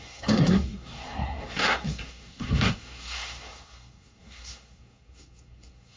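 Grooming scissors snipping a few quick times at a small dog's coat, about four and a half to five and a half seconds in, after a few soft handling thumps and rustles, the loudest about half a second in.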